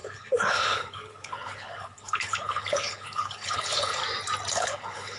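Water splashing and dripping as a small hand net is dipped in and lifted out of a shallow fish tank to scoop up fry. A louder splash comes just under half a second in, then a few sharp drips and trickling.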